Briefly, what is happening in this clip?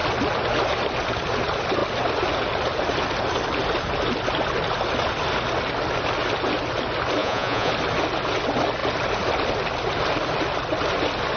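Steady rushing noise of wind and water lapping near the microphone at the waterline, even in level throughout.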